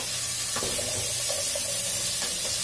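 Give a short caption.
Onion and bell pepper sizzling in a pot as they are sautéed, stirred with a wooden spoon that knocks lightly against the pan now and then.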